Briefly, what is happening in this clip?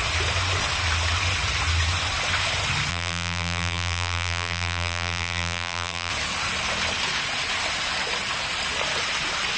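Water running steadily over a tiled floor in a shallow sheet, a continuous rushing splash.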